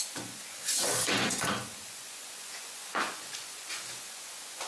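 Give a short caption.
Quill wheel and quill feed of a Bernardo BF 30 G drill/mill being turned by hand: scattered clicks and knocks from the mechanism.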